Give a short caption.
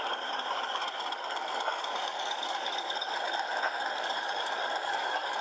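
LokSound XL v4.0 DCC sound decoder in an O gauge class 20 diesel model, playing the English Electric diesel engine running steadily through the loco's small speaker.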